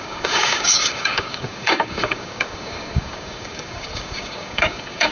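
Handling of a cardboard strip and a ruler: a brief rustle and a few sharp taps and knocks.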